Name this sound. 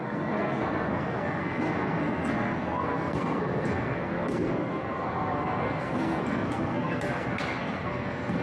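baseball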